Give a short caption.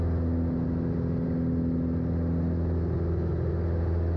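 Carbon Cub light aircraft's piston engine and propeller running steadily in cruise, heard from inside the cockpit as a loud, even drone; the pitch of the drone shifts slightly a couple of times.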